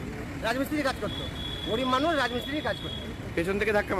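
Men's voices talking in short bursts over steady roadway traffic noise. A thin, steady high-pitched tone sounds for about two seconds in the middle.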